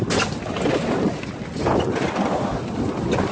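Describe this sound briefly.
Wind buffeting the microphone on the open deck of a fishing boat at sea, gusting unevenly, with sea wash around the hull beneath it and a few brief knocks.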